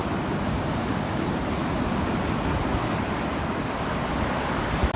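Small ocean waves breaking and washing up a sandy beach in a steady hiss, with wind buffeting the microphone in a low fluttering rumble.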